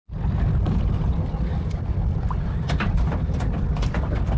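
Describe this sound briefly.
Small wooden fishing boat at sea: a steady low rumble with scattered light slaps and ticks of water against the hull.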